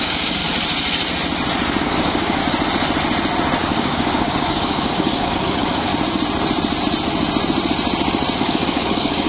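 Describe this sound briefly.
Engine of a homemade table circular sawmill running steadily, with no marked change in load.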